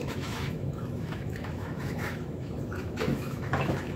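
A person chewing pizza, with soft, scattered mouth clicks and smacks over a low, steady room hum.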